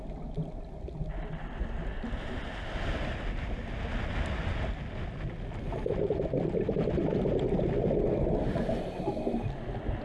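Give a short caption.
Muffled underwater noise picked up through a camera housing.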